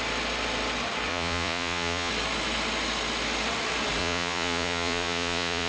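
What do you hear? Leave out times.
Diesel engines of a trailer concrete pump and of a concrete mixer truck discharging into its hopper, running steadily while concrete is pumped.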